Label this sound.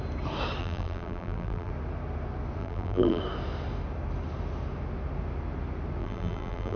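human voice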